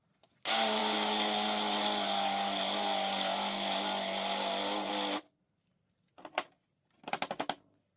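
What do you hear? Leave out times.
Electric drill running steadily with a twist bit boring through a steel plate, in two runs.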